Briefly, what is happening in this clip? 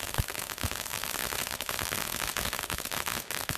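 Multi-tube fan-shaped firework fountain burning.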